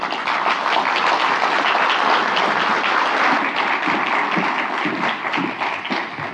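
Audience applauding, starting right away and dying down near the end.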